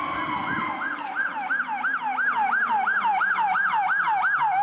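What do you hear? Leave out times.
Fire engine siren in a slow wail, rising and falling.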